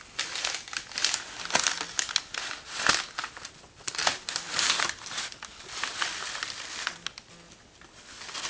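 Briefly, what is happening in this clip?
Brown kraft paper bags crinkling and tearing.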